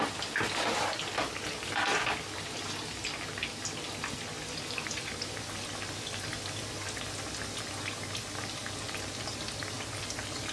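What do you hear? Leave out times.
Hot oil crackling around meat-filled börek turnovers deep-frying in a pan at medium heat: a steady patter of tiny pops and spits.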